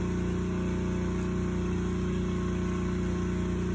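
Steady mechanical hum of a running motor: an even low drone that holds the same pitch throughout.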